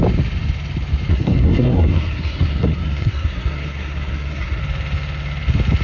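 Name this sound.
tractor engine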